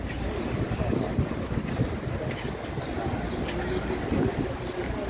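Wind rumbling on the microphone, with faint voices of people talking in the background.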